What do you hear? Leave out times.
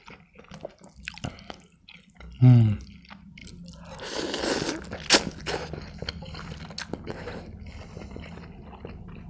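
Close-miked eating.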